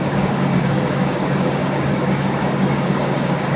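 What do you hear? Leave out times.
Steady electrical motor hum with a constant even hiss, unchanging throughout, as from a running household appliance.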